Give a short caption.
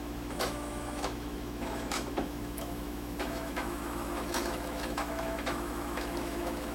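Canon i560 inkjet printer giving scattered light mechanical clicks and ticks over a faint steady hum.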